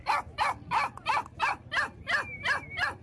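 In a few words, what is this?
dog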